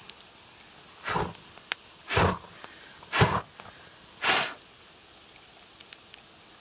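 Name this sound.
campfire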